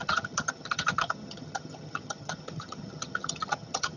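Typing on a computer keyboard: a quick run of faint key clicks, thickest in the first second and a half, then sparser, with one sharper click near the end.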